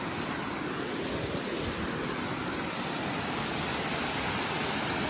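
Waterfall rushing steadily, pretty loud.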